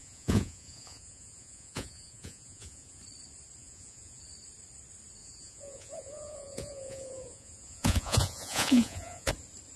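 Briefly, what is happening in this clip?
Steady high-pitched insect chirring, of the cricket kind, with scattered knocks and clicks.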